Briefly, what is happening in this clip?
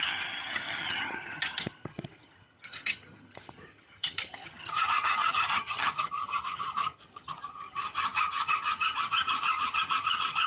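Hacksaw cutting a metal water pipe clamped in a pipe vise.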